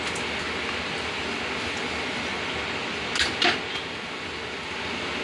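Kitchen knife working a chub mackerel on a wooden cutting board, with two sharp knocks of the blade on the board about three seconds in, over a steady background noise.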